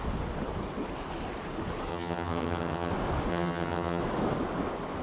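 Sea surf washing on the shore under wind buffeting the microphone, a steady rushing noise with an uneven low rumble. A brief high click about two seconds in.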